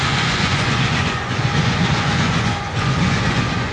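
CSX intermodal freight train rolling past: a loud, steady rumble and rush of wheels on rail that holds evenly throughout.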